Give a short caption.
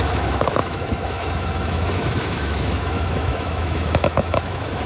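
Wind buffeting a phone's microphone: a steady low rumble.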